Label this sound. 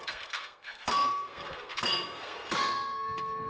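gunshots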